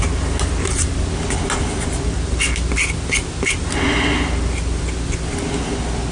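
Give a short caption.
A marker tip scratching over a small wooden model piece in quick, irregular short strokes, the way trim is coloured in, over a faint steady low hum.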